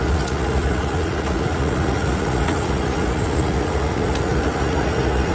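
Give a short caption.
Steady drone in the cockpit of a parked ATR 72-600, with a few faint clicks from switches on the overhead panel.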